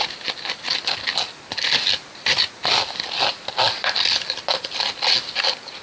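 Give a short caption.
Sticky black glue slime being kneaded by hand and scraped off a plastic bowl.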